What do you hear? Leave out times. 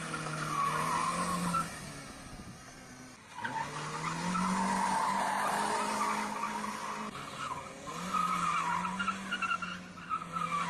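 Peugeot 208 rally car on a slalom run: its tyres squeal again and again through the tight turns, over its engine revving up and falling back between them.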